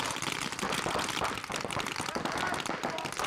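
Paintball markers firing in rapid streams of shots from several guns at once, a dense crackle of pops.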